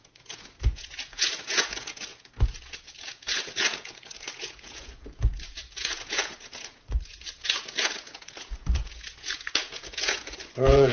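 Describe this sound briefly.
Foil trading-card pack wrappers crinkling and tearing as packs are handled and ripped open, in a fast run of short rustling strokes.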